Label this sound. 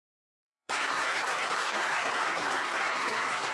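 audience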